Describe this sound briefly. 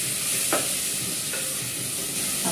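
Wooden spatula stirring food frying in a terracotta clay pot, over a steady sizzle of hot oil, with a few sharp knocks of the spatula against the pot.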